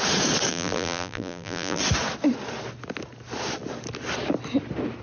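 Rustling and scuffing of clothing on carpet, with a few small knocks, as a child gets down onto the floor next to the phone. The rustling is loudest for about the first second, then goes on as quieter shuffles.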